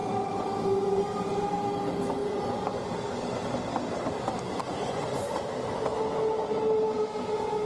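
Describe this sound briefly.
Howrah–Barddhaman EMU local train running past at speed: a steady rumble with rapid clicking of wheels over the rails, and held tones over it that shift in pitch as the coaches go by.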